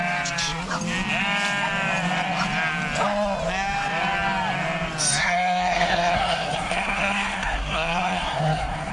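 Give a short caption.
A large flock of sheep bleating continuously, many calls overlapping at once as the flock moves across open pasture.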